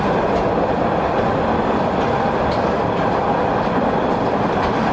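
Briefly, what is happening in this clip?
Interior running noise of a JR East 209 series 2100-subseries electric commuter car (209-2125) travelling steadily between stations. A constant rumble of wheels on rail carries a faint high whine and occasional light clicks over rail joints.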